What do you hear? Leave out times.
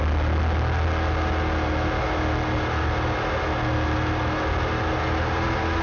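Racing jet boat's engine heard from onboard, running at low throttle with a deep rumble.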